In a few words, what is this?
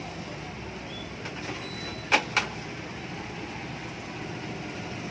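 knife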